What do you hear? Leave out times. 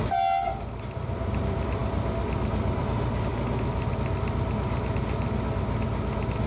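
Diesel locomotive running along the line, a steady engine drone under the rumble of the wheels on the rails.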